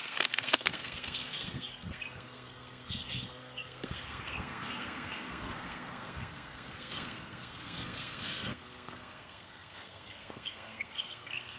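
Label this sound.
aluminium foil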